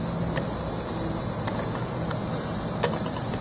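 Steady low hum and rumble of background noise, with a few faint, short clicks.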